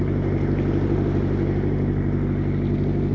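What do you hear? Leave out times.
The UC3 Nautilus submarine's engine running steadily as it cruises on the surface, a constant low drone.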